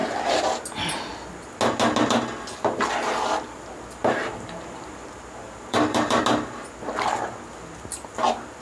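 Steel spoon stirring thick vermicelli kesari in a large aluminium pot, knocking and scraping against the pot in two clusters of sharp clatter about two seconds in and about six seconds in, with softer scrapes and squelches of the sticky mass between.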